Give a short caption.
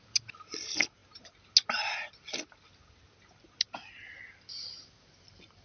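A man slurping hot fish tom yum soup from a metal spoon and chewing, in short irregular slurps. Sharp clicks of the spoon against the bowl and plate are scattered throughout.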